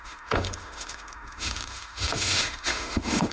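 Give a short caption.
Knife knocking and scraping on a wooden cutting board in irregular strokes.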